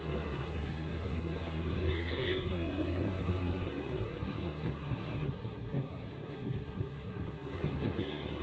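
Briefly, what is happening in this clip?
Motorcycle engine running steadily while riding along a road, with wind and road noise and other traffic around.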